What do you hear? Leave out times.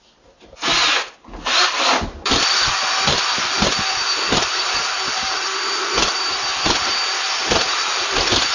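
Cordless drill-driver running in many short bursts.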